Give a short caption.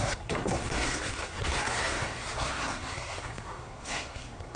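Kayaking gear being handled.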